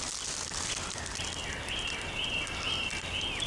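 Dry leaves and twigs crackle underfoot in short clicks during the first second or so. Then a bird repeats a short, clear, even note about two to three times a second. A steady low rumble of highway traffic runs underneath.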